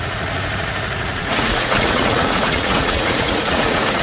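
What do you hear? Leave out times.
Engine sound during a jump-start attempt on a GAZelle van with a flat battery.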